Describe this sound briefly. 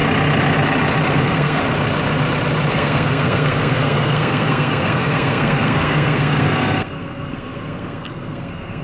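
Volvo EC140 excavator's diesel engine running steadily, heard loud and close from beneath the machine with a strong low hum.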